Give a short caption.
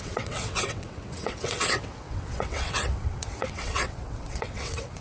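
A chef's knife slicing smoked sausage on a wooden log-slice board.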